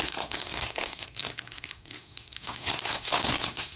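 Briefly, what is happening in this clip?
Clear plastic packaging crinkling in irregular crackles as it is handled and taken off a diamond painting notebook.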